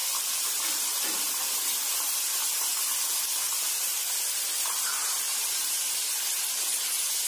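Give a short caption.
Mutton pieces sizzling in hot oil and ghee in a kadhai, a loud, even hiss.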